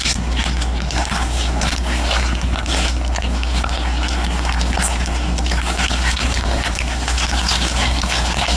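Wire whisk beating butter, sugar and beaten egg in a glass bowl: quick, irregular clicks of the wires against the glass with wet mixing of the batter.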